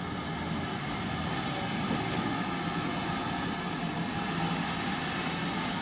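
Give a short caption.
Steam hissing steadily from GWR 5101-class 'Large Prairie' 2-6-2 tank locomotive No. 5199 as it stands at rest. The hiss grows steadily louder.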